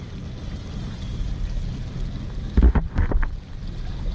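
Personal watercraft (jet ski) running at slow trolling speed, a steady low engine rumble mixed with water wash against the hull. A short cluster of knocks sounds about two and a half seconds in.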